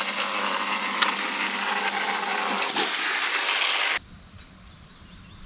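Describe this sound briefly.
Drainage pump emptying groundwater from a flooded trench, water pouring from its discharge, in short cut-together clips.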